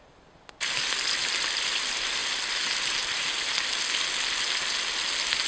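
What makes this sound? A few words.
frying bacon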